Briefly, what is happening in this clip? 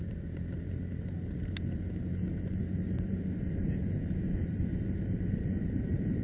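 A vehicle's engine running as it drives, a steady low hum with road and wind noise.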